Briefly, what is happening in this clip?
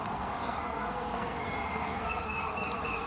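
Da Bird feather wand toy whirring with a buzz like insect wings as its feathers are swung through the air for a cat.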